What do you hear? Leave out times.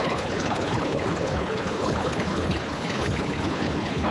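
A steady wash of outdoor background noise, even and unbroken, with no single sound standing out.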